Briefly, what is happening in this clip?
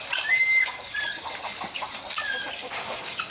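Bird calls: a few short chirps.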